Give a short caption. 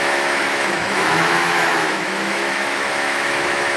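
Electric drill boring into a ceramic-tiled wall. Two short bursts.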